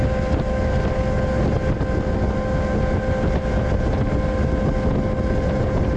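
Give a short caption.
A freight train in motion.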